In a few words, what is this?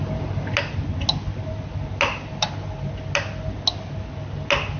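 remote control button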